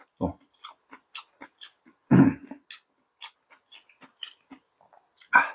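Close-up chewing and wet mouth sounds of someone eating: a run of short sharp clicks, with a louder, fuller sound about two and a half seconds in and another near the end.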